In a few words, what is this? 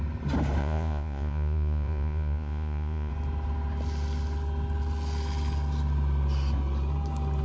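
excavator engine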